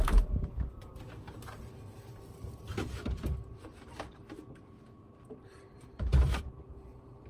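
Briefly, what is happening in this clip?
Refrigerator door opened and things on its shelves handled.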